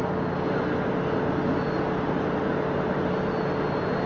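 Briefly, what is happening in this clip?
Diesel multiple-unit train running steadily: a constant engine hum with a steady mid-pitched tone over a broad rumble.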